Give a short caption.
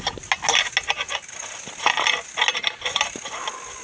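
Mountain bike clicking and rattling in irregular clusters of sharp knocks, with the ratcheting of its rear hub as it rolls without being pedalled.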